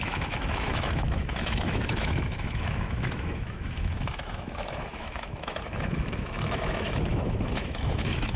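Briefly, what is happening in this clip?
Mountain bike being ridden down a dirt singletrack: a steady rush of wind on the microphone and low tyre rumble, with frequent clicks and clatters from the bike over the rough trail.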